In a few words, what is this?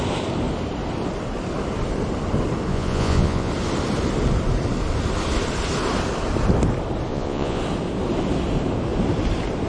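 sea waves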